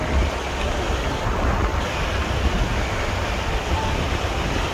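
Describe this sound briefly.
Wind buffeting the microphone: a steady rushing noise with a heavy low rumble.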